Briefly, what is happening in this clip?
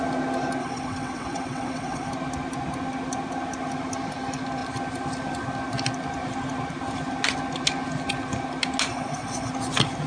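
Light, scattered clicks and taps of a silver pocket watch case being handled and opened.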